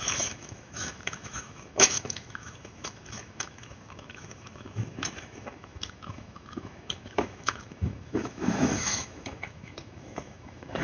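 Raw apple slices being bitten into and chewed, faint crisp crunches scattered through, with the sharpest bite about one and a half seconds in.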